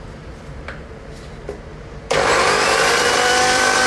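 White countertop electric blender with a plastic jar, switched on about halfway through and running steadily with a whine as it grinds onion, green chili, ginger and garlic into a masala paste. Before it starts there are a few light clicks and knocks as the jar and lid are handled.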